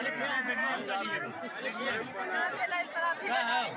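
Speech only: several people talking over one another in Hindi.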